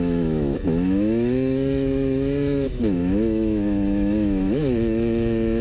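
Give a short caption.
Dirt bike engine ridden hard through deep snow.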